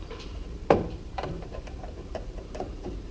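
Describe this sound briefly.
Screwdriver turning the screws of a garage door opener's cover panel by hand: a run of faint ticks and light clicks.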